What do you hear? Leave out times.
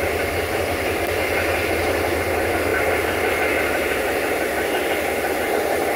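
Diesel locomotive engine running steadily with a low, even hum; no horn sounds.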